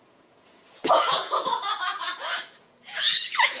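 After a second of quiet, a sudden loud burst and then a woman's squealing laughter. It dies down, and a second burst of laughter comes near the end.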